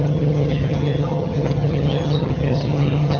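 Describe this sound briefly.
Wiener Linien U6 metro train heard from inside the car: a steady, loud rumble of the running gear on the rails, with a single motor whine that climbs slowly in pitch as the train gathers speed.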